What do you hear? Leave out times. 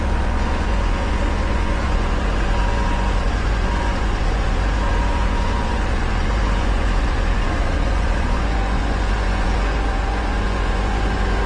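Engine of a construction lift running steadily at low speed, its note shifting slightly a few times.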